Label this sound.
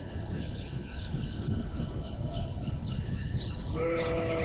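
thunder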